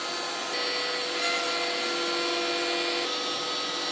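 DeWalt router on an X-Carve CNC machine spinning a spiral upcut cutter as it cuts a climb-cut circle right through walnut-veneered MDF. It is a steady, high-pitched whine over a rushing cutting noise, and the pitch of the whine shifts slightly about a second in and again near the end.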